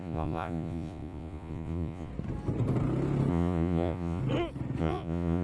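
Motorcycle engine running while riding, a steady low drone, with short wavering sung vocal phrases over it.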